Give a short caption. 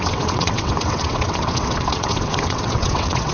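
Heavy rain falling steadily, a dense patter of countless drop hits.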